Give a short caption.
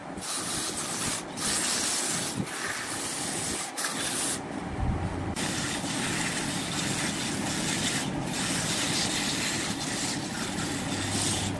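A large red-wood turning spinning on a lathe while being sanded with a hand-held strip of abrasive cloth: a steady rushing hiss of grit on wood, broken by a few brief gaps where the strip lifts off.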